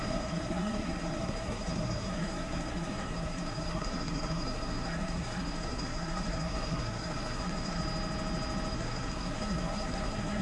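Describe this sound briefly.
Helicopter in flight heard from inside the cabin: steady rotor and turbine noise, with a constant high whine over it.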